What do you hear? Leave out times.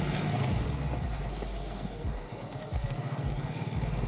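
Motorcycle engine running while riding.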